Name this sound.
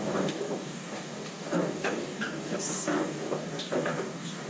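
bird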